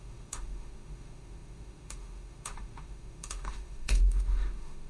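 Sparse typing on a computer keyboard: single key clicks spaced a second or so apart, a quick few together past the middle, the loudest about four seconds in.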